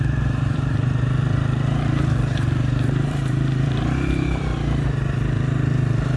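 Motorcycle engine running steadily while riding along a rough, broken road under construction.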